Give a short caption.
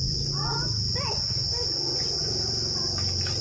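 Steady high-pitched insect chorus.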